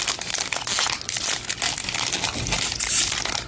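Foil wrapper of a Panini Diamond Kings baseball card pack crinkling and tearing as fingers work it open, a dense run of crackles with a louder one about two and a half seconds in. The pack is proving hard to open.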